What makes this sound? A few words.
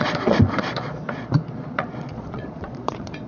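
diesel engine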